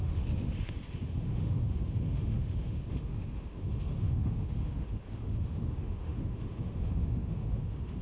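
Wind buffeting the microphone of a camera riding along on a bicycle: a loud, uneven low rumble that rises and falls without pause.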